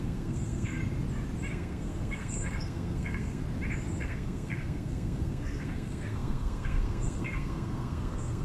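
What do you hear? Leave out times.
Birds calling: a string of short, repeated calls with sharp, high chips among them, over a steady low background rumble.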